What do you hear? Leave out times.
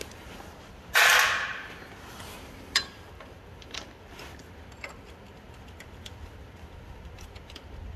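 A wrench working a rusty nut off a bolt on the front gear cover of a 1936 Caterpillar RD-4 engine.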